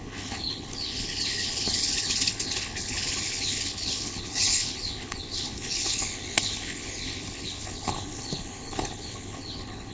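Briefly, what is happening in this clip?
Chickens clucking and small birds chirping throughout, with three sharp knocks from hands kneading flour dough in a stainless steel bowl.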